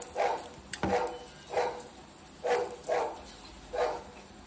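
A dog barking repeatedly: about seven short barks, some in quick pairs.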